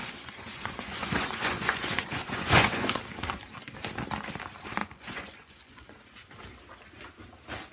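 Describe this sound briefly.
Ripstop nylon packable backpack being unfolded and handled: irregular fabric rustling with scattered knocks.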